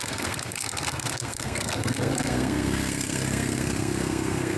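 A vehicle engine passing close by on the street, its hum building about two seconds in and staying loud to the end. In the first two seconds, sharp clicks and crinkling of plastic as a cup lid and bag are handled.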